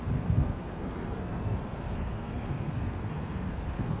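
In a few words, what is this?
insect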